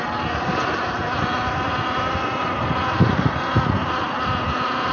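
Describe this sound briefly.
Sur-Ron electric dirt bike's motor and drive whining while riding over grass.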